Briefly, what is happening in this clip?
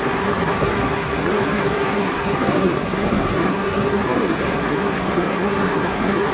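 Inside a JNR 213 series electric motor car (KuMoHa 213) running at steady speed. A constant whine of unchanging pitch from the traction motors and gears sits over the rumble of the wheels on the rails.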